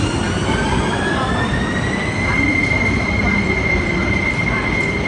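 MTR electric train pulling along the platform, its traction motors whining in a tone that rises for about two seconds and then holds steady, over the rumble of wheels on the track.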